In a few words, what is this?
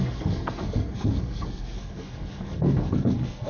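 chalkboard eraser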